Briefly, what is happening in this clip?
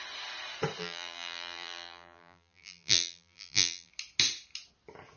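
Butane torch lighter's jet hissing steadily.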